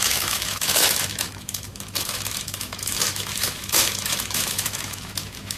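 Thin plastic bag of foam (floam) beads crinkling as it is squeezed and shaken to pour the beads into a bowl of slime, with two sharp louder crackles, about half a second in and about three and a half seconds in.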